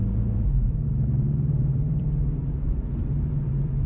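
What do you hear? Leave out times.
VW Golf 7 GTI TCR's turbocharged 2.0-litre four-cylinder running at low speed in slow traffic.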